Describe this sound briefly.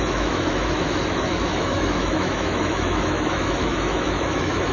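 Rubber-tyred gantry crane's diesel generator set running, a steady, unchanging drone.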